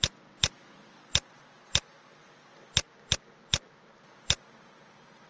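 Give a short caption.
Computer mouse button clicks, about a dozen, sharp and irregularly spaced, as strokes of handwriting are drawn on screen with the pen-ink tool. A faint steady hum lies underneath.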